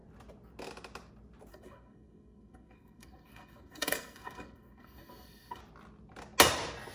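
Hand pop-rivet gun squeezed to set a pop rivet: a couple of short crunching strokes, then a sharp, loud snap near the end as the rivet's mandrel breaks off and the rivet is set.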